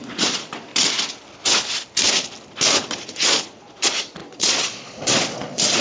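Footsteps crunching on beach shingle, about two steps a second.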